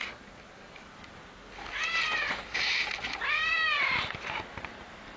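Domestic cat meowing three times: a short meow at the very start, another about two seconds later, and a longer meow around three and a half seconds in that rises and then falls in pitch.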